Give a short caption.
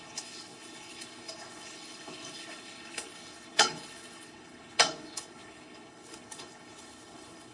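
Chicken pieces simmering softly in a pan of honey mustard sauce, a faint steady sizzle.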